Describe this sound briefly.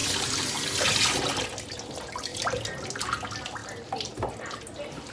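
Kitchen faucet running.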